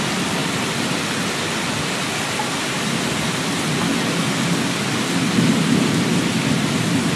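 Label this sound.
thunderstorm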